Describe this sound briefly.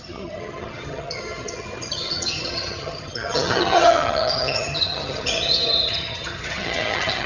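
Basketball being dribbled and bounced on a gym floor during a game, with players and spectators shouting, echoing in a large hall.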